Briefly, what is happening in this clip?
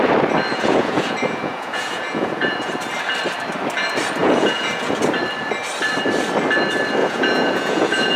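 A MARC commuter train running by, with a steady rumble from its bilevel coaches.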